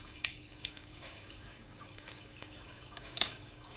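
Light, sharp clicks and taps of plastic phone parts and a plastic pry tool being handled during disassembly of a Samsung Galaxy A8 (2018), about eight scattered clicks with the sharpest about three and a half seconds in, over a faint steady hum.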